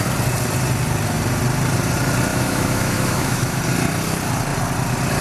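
Engines of several ATVs (quad bikes) running steadily close by as the quads pass one after another in single file.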